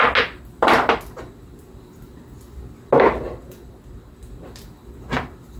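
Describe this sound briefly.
Small wooden tool-holder blocks being handled and set down on a wooden cabinet panel: a series of sharp knocks and short clatters.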